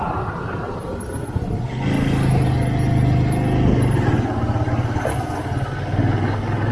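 Motorcycle engine running while riding along a street, with road and wind noise. A steady engine tone comes up about two seconds in and is loudest for the next couple of seconds.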